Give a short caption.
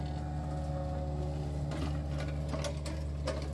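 Yanmar mini excavator's diesel engine running steadily under work, with a string of sharp cracks and snaps as palm fronds and stems break under the arm and tracks.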